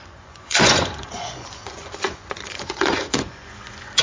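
Hammer striking a large wrench on a Ram 1500 5.7 Hemi's clutch fan nut, metal on metal, to break the nut loose clockwise, since it is reverse-threaded. About four separate blows: the heaviest about a second in, a lighter one a little before the two close together near three seconds.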